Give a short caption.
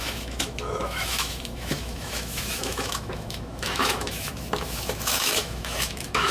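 Clear packing tape being peeled and ripped off a cardboard record mailer and cut with scissors: irregular scrapes, rips and cardboard rustles, some loud and some short, over a faint low hum.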